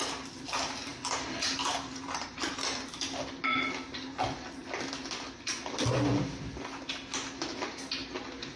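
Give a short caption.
Close-up eating sounds of fufu and egusi soup eaten by hand: frequent short smacks and clicks from chewing and from fingers on the plates.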